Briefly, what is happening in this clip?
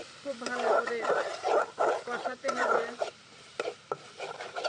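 Metal spatula scraping and stirring thick spice paste around an aluminium pot.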